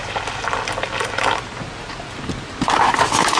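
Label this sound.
pouring water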